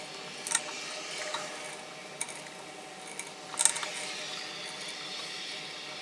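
Hand tap being turned in a tap guide, cutting threads in a 4140 pre-hard steel block: faint scraping with a few light metallic clicks.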